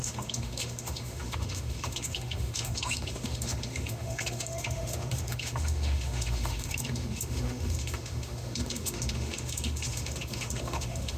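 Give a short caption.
Aquarium water trickling and dripping: many rapid, irregular small splashes over a steady low hum.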